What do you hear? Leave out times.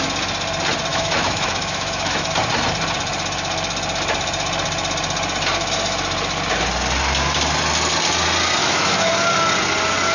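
Iveco Acco side-loader garbage truck's diesel engine running, with a steady whine over it and a few sharp knocks.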